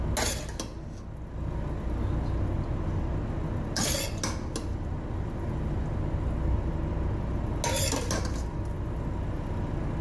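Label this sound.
pan and spoon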